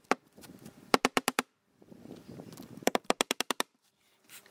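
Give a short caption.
Claw hammer nailing asphalt shingles onto a wooden roof deck: three bursts of quick sharp blows, the first of about three strikes, the next of about five, and the last of about seven in rapid succession.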